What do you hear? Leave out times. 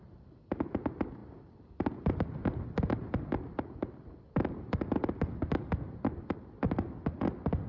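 Fireworks display: aerial shells bursting in a rapid, dense barrage of overlapping bangs.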